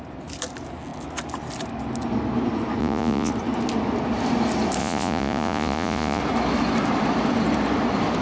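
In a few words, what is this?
traffic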